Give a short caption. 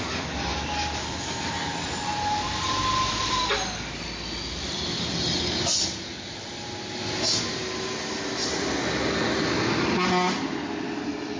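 Heavy diesel trucks passing close on a climb.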